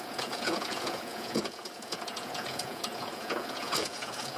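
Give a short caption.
A small fishing boat's engine running steadily, with scattered knocks and rattles from a lobster pot being handled against the gunwale.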